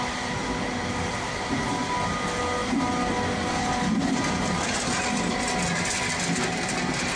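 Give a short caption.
Tube ice from a tube ice machine clattering continuously as the cylinders pour out during the harvest stage and fall onto a galvanized steel grate and into the ice below.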